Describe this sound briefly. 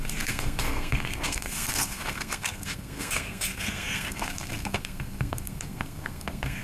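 Paper pages of a thick scrapbook-style journal being turned and handled: rustling and crinkling with many small taps and clicks, coming in uneven bursts.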